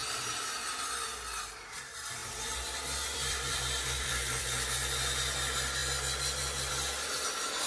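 Corded power saw cutting through the stucco exterior wall. It runs steadily, falters briefly about one and a half seconds in, and eases off shortly before the end.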